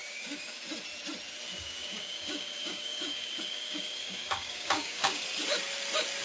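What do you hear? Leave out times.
Electric drill spinning a motorcycle valve on its seat with grinding compound to lap it, so the leaking valve seals.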